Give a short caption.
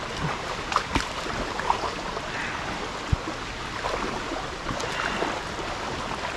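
People wading in a line through shallow floodwater among trees: water sloshing and splashing around their legs, with uneven surges at each stride.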